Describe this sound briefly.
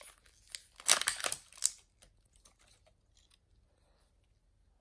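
Wrapping of an LOL Surprise ball being peeled and torn open by hand: rustling, crinkling and tearing in scattered bursts.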